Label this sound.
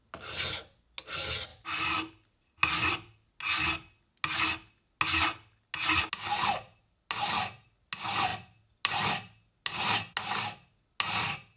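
file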